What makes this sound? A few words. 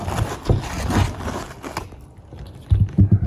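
knife chopping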